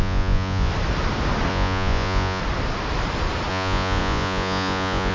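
Wind rumbling on the microphone over the steady wash of surf breaking on the rocks below.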